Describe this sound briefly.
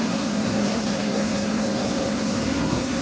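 Diesel engine of a New Holland wheel loader working under load as it pushes snow with a plow blade.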